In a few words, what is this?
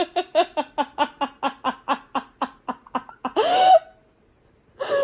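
laughter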